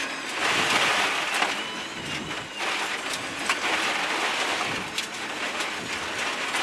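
Rally car at speed on a loose gravel road: a steady rush of tyre and gravel noise with stones clicking and pinging against the underbody, heard through the crew's helmet intercom.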